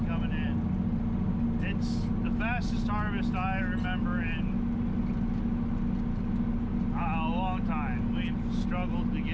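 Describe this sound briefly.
John Deere tractor engine running steadily under load while towing a grain cart, heard from inside the cab.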